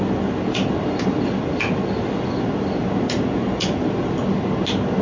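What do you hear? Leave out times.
A person chewing pieces of roasted mutton sekuwa with the mouth open: about seven sharp, wet smacking clicks at irregular intervals over a faint steady hum.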